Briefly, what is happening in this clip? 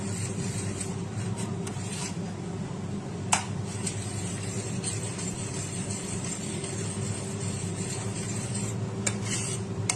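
Milk bubbling at a hard boil in a stainless steel pan on a high flame while a spatula stirs and scrapes round the pan, with a few sharp knocks of the spatula against the pan, over a steady low hum. The milk is being reduced to khoa.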